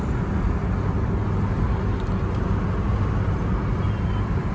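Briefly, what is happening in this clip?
Road noise heard inside a moving car: a steady low engine hum with tyre and wind noise, changing abruptly in character a few times.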